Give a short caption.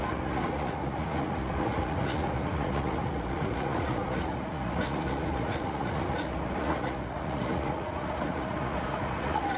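Osaka Metro 31 series subway train running, heard from inside the car: a steady rumble of wheels on rail with clicks over the rail joints.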